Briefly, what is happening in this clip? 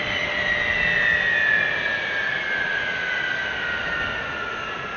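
Kawasaki T-4 jets' IHI F3 turbofan engines winding down after shutdown: several high whines falling steadily in pitch and fading.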